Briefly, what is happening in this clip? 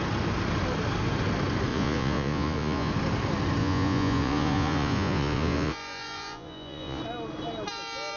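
Farm tractors driving past at close range, their engines loud, with horns sounding over the engine noise.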